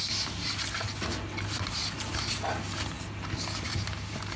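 Hand kneading crumbly maize-flour dough in a steel bowl: a soft, steady squishing and scraping, with a few light knocks against the bowl, over a low hum.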